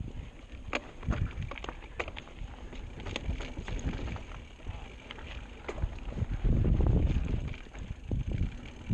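Mountain bike rolling down rocky dirt singletrack: tyres crunching over rocks and the bike rattling, with scattered sharp clicks and knocks. Wind rumbles on the microphone throughout, loudest about six and a half seconds in.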